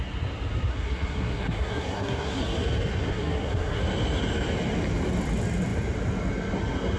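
Metro electric suburban train running alongside the platform, a steady rumble of wheels on rail that grows louder as the train draws close, with a faint whine over it.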